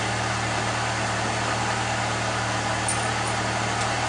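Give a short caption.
A car engine idling steadily.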